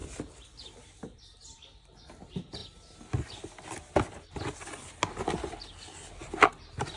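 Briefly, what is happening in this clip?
Plastic toys and packaging being handled.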